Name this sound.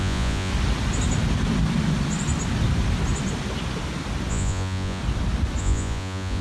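outdoor ambience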